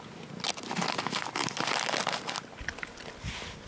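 A kitten and a puppy crunching food close up: a dense run of sharp crunches from about half a second in to about two and a half seconds in, then quieter.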